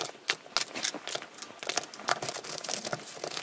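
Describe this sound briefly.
Gel polish bottles being set one after another into a storage cube of a nail kit bag: many quick, irregular clicks and knocks as the bottles tap against each other and the cube.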